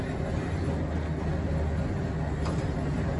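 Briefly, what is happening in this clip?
Vintage electric trolley car running along its track, heard from the motorman's cab: a steady low hum under the rumble of wheels on rail.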